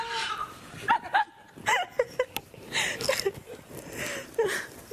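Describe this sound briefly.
Women laughing, in short repeated bursts of giggling.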